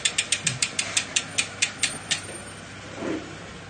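Rear freehub of a full-carbon road bike (a Novatec hub) ticking as the wheel spins down: the pawl clicks slow from about eight a second to about two a second and stop about two and a half seconds in.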